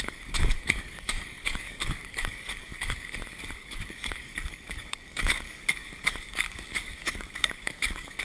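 A runner's footfalls on a wet, muddy dirt trail, about three strides a second, with the thump and rattle of a handheld camera jolting at each step.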